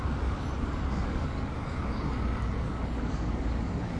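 Steady street traffic: cars driving along a wide city avenue, a continuous rumble of engines and tyres.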